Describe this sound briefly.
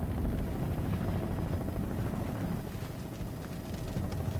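Helicopter running steadily, heard from aboard: a low, fast-pulsing rotor beat with a faint steady whine above it.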